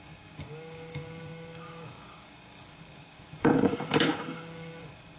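A short clatter at the fly-tying bench: a sharp knock a little past halfway, then a second knock about half a second later, heard over a faint hum.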